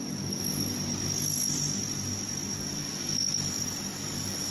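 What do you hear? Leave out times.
Lockheed L-188 Electra airtanker's four turboprop engines running as it taxis, a steady propeller drone.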